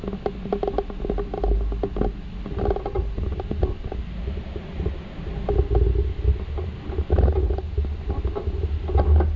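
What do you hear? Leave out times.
Vehicle rolling slowly over a rough, potholed dirt road: a steady low rumble with irregular knocks and rattles from the bumps.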